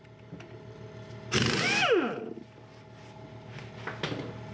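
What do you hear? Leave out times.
Two short bursts of a power tool spinning out the 17 mm brake caliper bolts, each winding down in pitch as it stops. Scattered metal clicks and knocks follow as parts are handled, over a steady hum.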